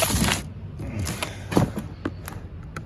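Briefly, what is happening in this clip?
Cardboard box being cut open with a utility knife and handled.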